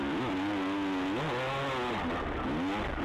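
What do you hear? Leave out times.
Enduro motorcycle engine heard from onboard, loud, revving up and falling back again and again as the bike is ridden through soft sand.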